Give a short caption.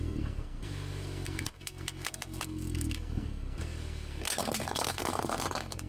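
Car engine running at low speed as a tyre rolls onto small toys and objects, crushing them.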